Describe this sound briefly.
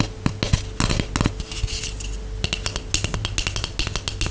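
Long fingernails tapping rapidly on a cardboard tube: a dense run of light clicks.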